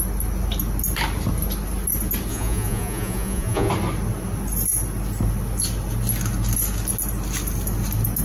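Gas stove burner running under a pan of heating oil, a steady low hum, with scattered light clicks and clinks of kitchen utensils being handled.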